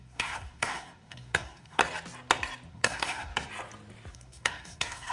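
Metal utensil stirring and scraping thick carrot-and-potato puree against a stainless steel pot, in a run of scrapes and clinks roughly two a second.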